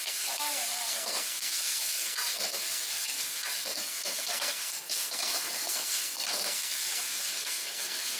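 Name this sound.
wok frying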